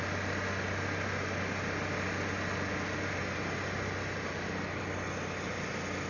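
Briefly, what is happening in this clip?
Hino heavy truck's diesel engine running with a steady low drone.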